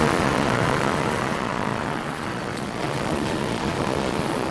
In the beach, Sound of the waves
Zoom H2n MS +XY